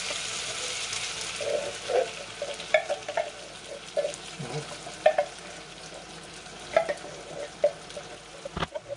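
Pork frying in a pan, sizzling, as thick canned coconut milk is poured onto it; the sizzle is strongest at first and dies down within the first couple of seconds. A wooden spoon knocks and scrapes against the can and pan now and then, with several sharp knocks near the end.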